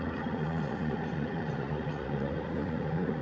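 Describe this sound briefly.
Light single-rotor helicopter hovering overhead.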